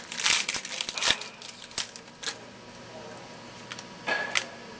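Baseball card pack wrapper being torn open and crinkled by hand, in crackly bursts through the first second and a half and again briefly about four and a half seconds in.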